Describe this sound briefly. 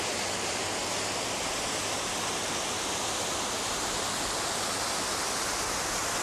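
Ocean surf breaking and washing onto a shore, a continuous hiss of foaming water.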